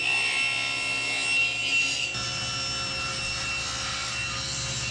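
SawStop cabinet table saw running with a steady high whine while its blade rips a walnut board fed along the fence with a push block.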